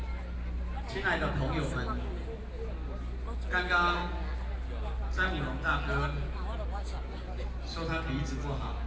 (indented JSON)
{
  "title": "Ketagalan Boulevard, Taipei, Taiwan - Protest",
  "date": "2013-08-18 17:52:00",
  "description": "Protest, Sony PCM D50 + Soundman OKM II",
  "latitude": "25.04",
  "longitude": "121.52",
  "altitude": "8",
  "timezone": "Asia/Taipei"
}